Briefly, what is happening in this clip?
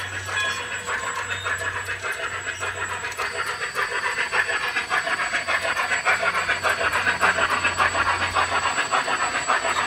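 Large-scale garden-railway model trains running: wheels clicking fast over the track with a steady rushing rumble that grows louder.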